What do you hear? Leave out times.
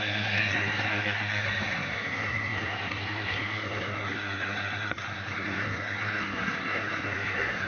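Tractor engine running steadily as the tractor works through a flooded rice paddy, with a constant hum and a hiss of churning water and mud.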